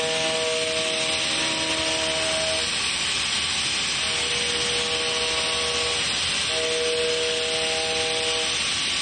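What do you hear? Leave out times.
Indexable-insert milling cutter cutting steel in a vertical mill, with a loud steady hiss.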